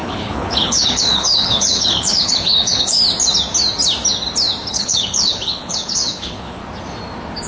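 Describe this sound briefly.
Birdsong.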